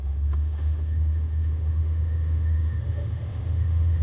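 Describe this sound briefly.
Steady low rumble of an idling engine, with light rustling of clothes being handled.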